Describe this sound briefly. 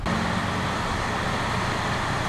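Diesel local train running, heard from inside the carriage.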